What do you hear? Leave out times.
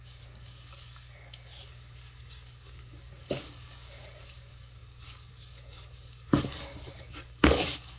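Mostly quiet.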